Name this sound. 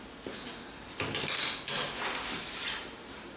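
fabric bag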